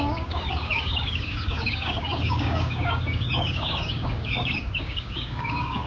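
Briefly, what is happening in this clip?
Chickens clucking softly while foraging, over a continuous run of rapid, short, high-pitched chirps and a low steady hum.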